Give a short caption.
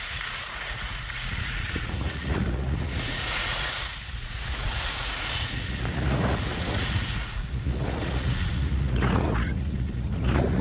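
Wind rushing over the GoPro's microphone during a fast ski descent, a heavy steady rumble.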